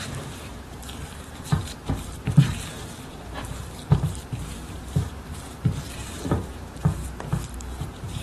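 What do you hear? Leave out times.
Silicone spatula folding and pressing thick chocolate cookie dough in a glass bowl.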